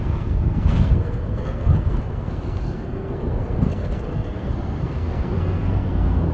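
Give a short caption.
City street ambience.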